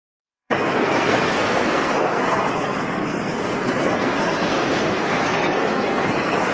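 Loud, steady rushing noise that cuts in abruptly about half a second in, after a moment of silence.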